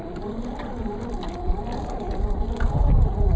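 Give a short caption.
Electric motor and helical-gear whine of a 1/10-scale RC crawler, rising and falling in pitch as the throttle changes.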